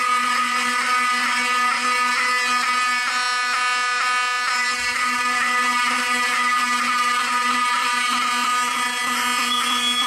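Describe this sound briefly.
Wheelock 7002 fire alarm horns sounding a continuous, pretty loud buzzing horn tone with the system in alarm after a pull station was pulled.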